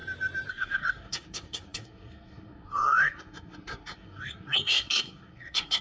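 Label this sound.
parakeet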